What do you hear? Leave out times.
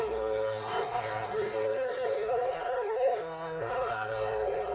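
Federal Signal Thunderbolt 1000T siren with a 4/5-port rotor sounding a steady two-tone wail while its horn rotates.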